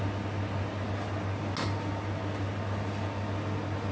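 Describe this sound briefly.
A metal spoon stirring and scraping cooked rice around a frying pan.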